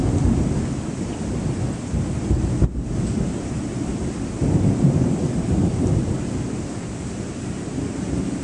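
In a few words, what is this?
thunderstorm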